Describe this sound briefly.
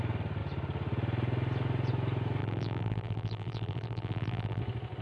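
Motorcycle engine running while riding at low speed.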